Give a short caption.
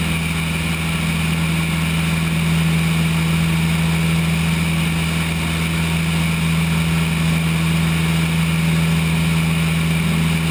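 Cessna 172 engine and propeller droning steadily in flight, with airflow rushing past the wing-mounted camera.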